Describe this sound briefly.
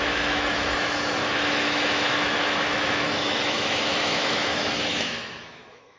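Electric heat gun switched on with a click, its fan spinning up to a steady loud blowing hum while it shrinks heat-shrink tubing over a wire joint.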